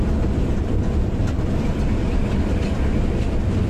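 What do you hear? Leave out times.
Diesel locomotive running at about 84 km/h, heard inside the cab: a steady, loud engine rumble with the wheels clattering over the rail joints.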